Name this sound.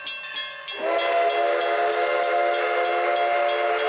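steam locomotive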